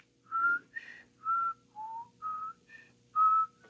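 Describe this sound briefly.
A person whistling a short tune: about nine short, clear notes that hop up and down in pitch.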